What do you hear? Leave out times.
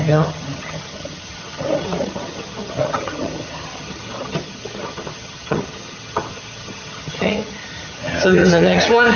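Plastic grille inserts being pressed and snapped into the tabs of a ZR1-style front bumper cover: scattered sharp plastic clicks and knocks throughout.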